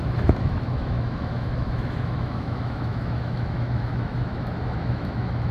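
Gusty wind with misty drizzle: a steady rushing and low rumble, with one sharp tick about half a second in.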